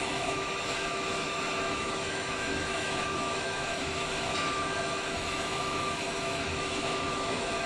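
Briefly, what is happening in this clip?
KAIBAICEN A3 UV printer with its rotary cylinder attachment running while it prints onto shoes: a steady whirring hum of motors and cooling fans with a few steady whining tones.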